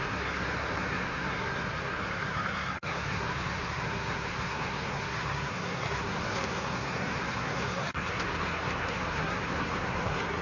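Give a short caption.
Sonalika DI 47 RX tractor's diesel engine running steadily while it drives a rotavator through flooded paddy mud.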